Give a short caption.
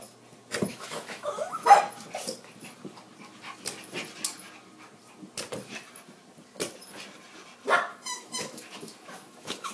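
Yorkshire terriers playing with a balloon: irregular taps and thumps as they jump at it and knock it about.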